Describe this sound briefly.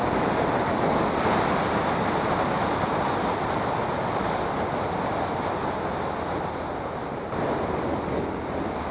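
Wind rushing over the microphone of a camera moving along a road.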